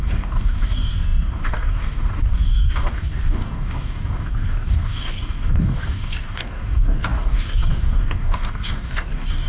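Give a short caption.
Single-blade paddle strokes dipping and pulling through calm creek water beside a solo Wenonah J-210 racing canoe.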